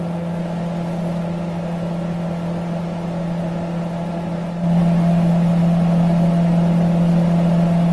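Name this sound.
motor hum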